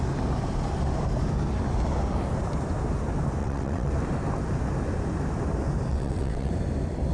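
Wind buffeting the microphone, a steady low rumble with no distinct events.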